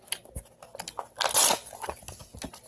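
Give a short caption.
A person chewing a piece of printed paper.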